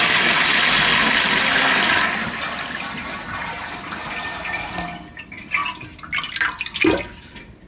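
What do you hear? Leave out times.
Golf balls tipped from a bowl splash and knock into the water of a stainless steel prison toilet.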